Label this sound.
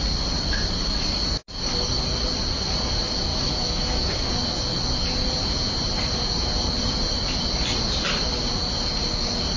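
cricket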